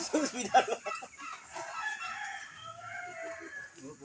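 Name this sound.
chicken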